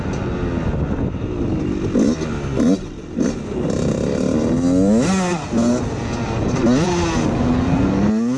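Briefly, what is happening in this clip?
Dirt bike engine revving up and down as it is ridden.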